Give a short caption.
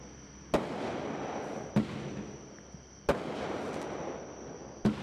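Dominator Samurai Warrior 500-gram, 15-shot firework cake firing.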